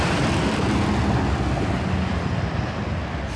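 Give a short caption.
Diesel city buses driving past at close range, engines running.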